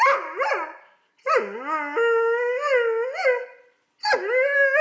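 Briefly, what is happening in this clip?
Red Doberman puppy throwing a tantrum: volleys of short, sharp barks.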